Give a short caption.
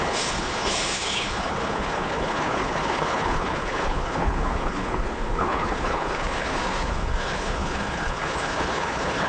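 Heavy equipment diesel running steadily under a Cat 395 excavator being moved.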